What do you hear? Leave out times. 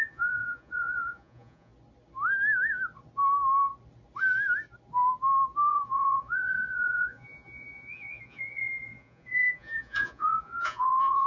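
A person whistling a wandering tune, one clear note at a time with slides and a slight wobble in pitch, in short phrases with gaps between them.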